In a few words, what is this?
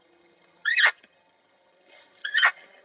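deer call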